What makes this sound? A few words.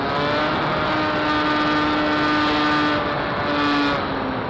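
RC airplane motor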